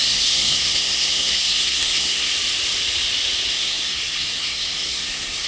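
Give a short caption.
Mountain stream rushing over a boulder bed, a steady loud hiss of whitewater.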